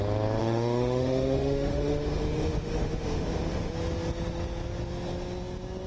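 Triumph Speed Four's 599 cc inline-four engine pulling through a gear under steady throttle, its pitch rising slowly.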